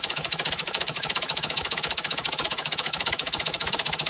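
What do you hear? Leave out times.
Antique treadle sewing machine stitching steadily at speed, doing free-motion embroidery, with a fast, even stitching rhythm.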